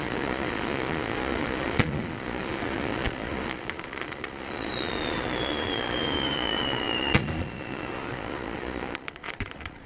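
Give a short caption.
Aerial fireworks shells bursting.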